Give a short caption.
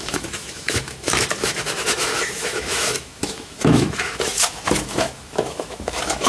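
Cardboard packaging of a CPU cooler being handled and opened: a retail box tipped and slid apart, and a plain inner carton lifted out and its flaps opened. The sound is irregular rustling, scraping and light clicks.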